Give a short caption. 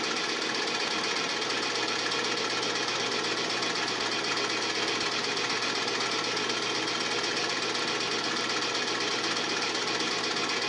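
Film projector running: a steady, fast mechanical clatter with a constant hum that does not change.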